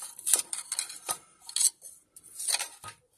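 Steel pry bar levering at the pressed-steel timing cover of a Morris Minor engine: an irregular run of sharp metallic clinks and scrapes as the cover is worked loose to get at the front oil seal.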